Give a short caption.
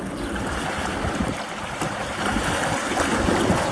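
Steady wind buffeting the microphone over the wash of the sea.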